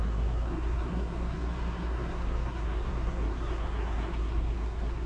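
Off-road vehicle driving slowly up a muddy dirt track, with a steady low engine and road rumble and a constant hum.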